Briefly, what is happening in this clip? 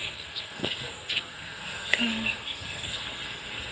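Outdoor rural ambience: faint bird chirps here and there over a steady background hiss, with scattered soft clicks.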